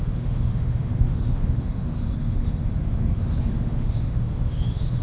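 A bird chirping faintly, with short, high, down-slurred notes repeating from about one and a half seconds in, over a steady low rumble.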